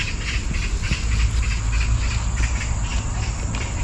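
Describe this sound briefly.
Insects chirring steadily in summer vegetation, with short bird chirps now and then and a low rumble underneath.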